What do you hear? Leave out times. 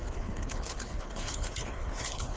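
Hockey card pack wrapper being torn open and crinkled, with trading cards rustling in the hands: a run of short scratchy crackles and rustles.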